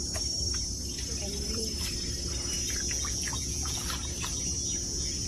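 Crickets chirping in a steady, high-pitched drone, with scattered light clicks and rustles from grass being handled in pond water.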